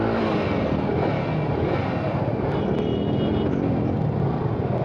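Motorcycle engines running at walking pace in dense traffic, a steady engine hum mixed with crowd noise. A short, high-pitched beep sounds about three seconds in.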